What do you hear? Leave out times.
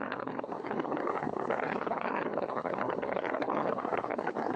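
Wind buffeting the microphone in uneven gusts, a rough rushing noise that swells and dips throughout.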